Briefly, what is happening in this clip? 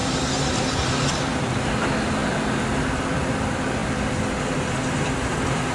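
Steady low rumble and hiss with a faint constant hum running under it, unchanging throughout.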